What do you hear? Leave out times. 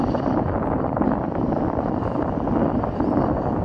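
Steady low rumble of an aircraft flying overhead, with a faint high whine above it.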